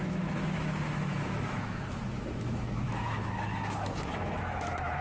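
A car's engine and road noise, recorded from inside the car, with the engine note falling. From about two and a half seconds in, a tyre squeal sets in and grows louder as the tyres start to skid.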